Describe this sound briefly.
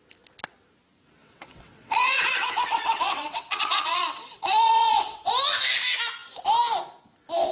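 A baby laughing hard.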